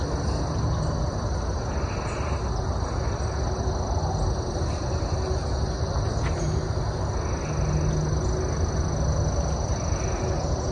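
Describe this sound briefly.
Steady chorus of crickets, a continuous high trill, over a low rumble.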